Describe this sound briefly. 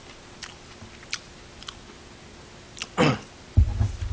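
Light eating and handling noises at a table: scattered soft clicks and two short runs of dull low thumps, with a faint steady hum underneath.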